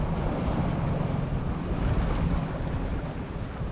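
Small boat under way: a steady rumble of wind on the microphone over the running motor and water along the hull.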